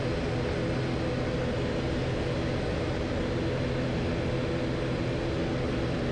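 Airliner engines running steadily at low taxi power, heard inside the cockpit: an even, unchanging drone of several low tones over a hiss.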